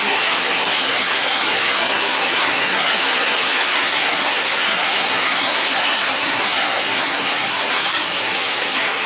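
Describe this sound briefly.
Heavy rain falling steadily onto waterlogged, flooded ground, an even hiss with no let-up.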